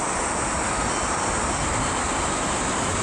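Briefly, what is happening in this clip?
Steady outdoor background hiss with no single event standing out.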